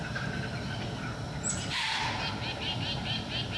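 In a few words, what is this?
deer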